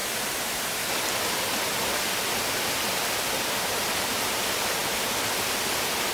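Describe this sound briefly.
Hammer driving nails into wooden roof planks.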